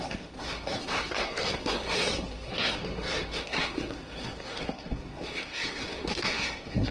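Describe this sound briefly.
Paper being handled and worked on a table: irregular rustling and scraping.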